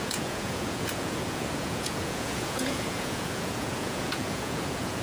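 A few light, irregular ticks, about five in six seconds, from a diamond-painting drill pen picking small resin drills off a plastic tray and pressing them onto the canvas, over a steady faint hiss.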